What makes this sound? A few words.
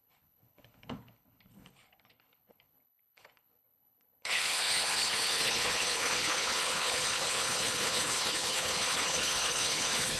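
angle grinder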